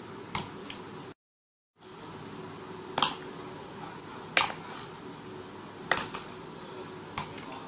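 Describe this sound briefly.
Wooden tumbling automaton, a ladder frame with two boxer figures turned over by mercury shifting inside its rails, flipping end over end down wooden steps.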